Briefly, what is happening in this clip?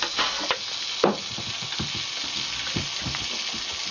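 Clicks and knocks of equipment being handled.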